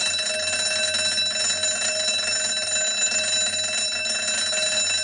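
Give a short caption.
Electric burglar-alarm bell ringing continuously at a steady level, with no pauses.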